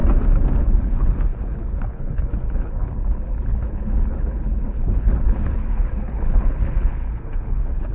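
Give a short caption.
Off-road vehicle crawling over a rocky dirt trail, heard from inside the cab: a steady low rumble of engine and tyres, with small knocks and rattles as it rolls over the rocks.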